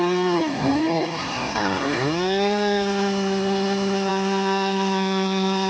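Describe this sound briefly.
Stihl two-stroke chainsaw revved to full throttle and let back down to idle over and over while cutting through limbs.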